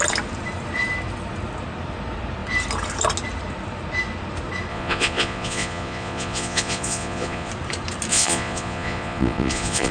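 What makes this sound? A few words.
running water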